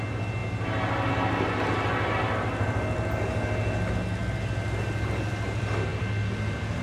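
Diesel freight locomotive's air horn sounding from the approaching train: one long blast about half a second in, then a louder blast starting near the end, over the train's steady low rumble.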